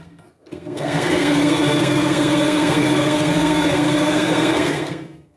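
Electric sewing machine stitching a seam: a few light clicks, then a steady hum for about four seconds. It stops briefly and runs again near the end.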